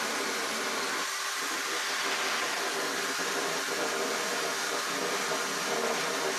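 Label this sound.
electric drill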